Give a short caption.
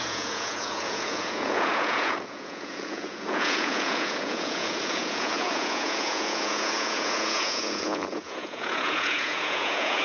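Loud, steady rush of wind and propeller-engine noise inside a skydiving jump plane with its door open.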